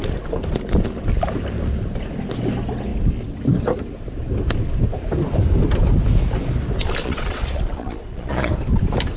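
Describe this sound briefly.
Wind buffeting the microphone and water against the hull of a drifting small boat, with many small knocks and clicks from handling a fish, line and lure at the gunwale.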